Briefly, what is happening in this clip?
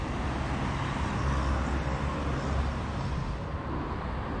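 Road traffic on a multi-lane avenue: cars and vans passing one after another, each swelling and fading over a steady low rumble.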